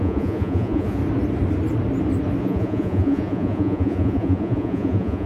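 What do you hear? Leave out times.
MTR M-Train running at speed, heard from inside the car: a steady rumble of wheels on track with a low hum, even throughout.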